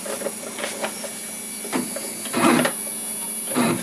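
Stepper motor of a DIY CNC router jogging the Z axis in short bursts, about one a second, as the spindle is stepped down onto a sheet of paper to find the tool's touch-off height. Paper rustles under the bit between moves.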